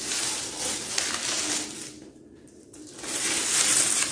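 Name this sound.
plastic wrap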